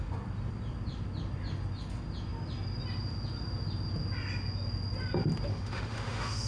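A snake hook lifts a snake out of a wooden box with one sharp knock about five seconds in, followed by a short rush of noise. Behind it is outdoor ambience: a run of quick high chirps early on and a steady high insect trill over a low hum.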